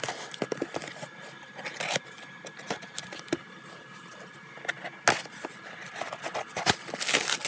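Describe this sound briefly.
Packaging being handled and opened: cardboard box flaps and bubble wrap rustling, crinkling and tearing, with many scattered clicks.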